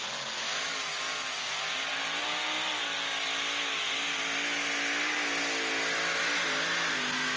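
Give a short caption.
Two-wheel-drive pulling truck's engine at full throttle, launching off the line and pulling a weight-transfer sled down the track.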